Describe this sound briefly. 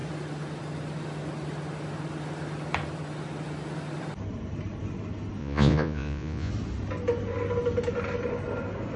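Steady hum of kitchen equipment.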